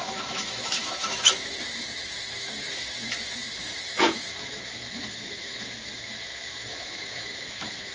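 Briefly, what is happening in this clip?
Hand file scraping on a freshly cut metal nozzle piece in short, irregular strokes, cleaning up the cut.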